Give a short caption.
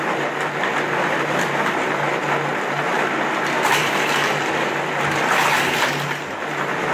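Battery-powered motor of a Hot Wheels Spin Storm track set running with a steady whir.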